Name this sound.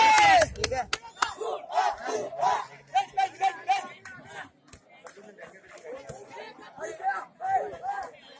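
crowd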